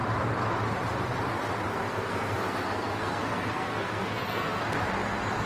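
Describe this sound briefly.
Street traffic noise.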